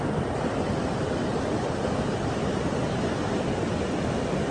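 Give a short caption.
A rocky mountain stream rushing and cascading over boulders.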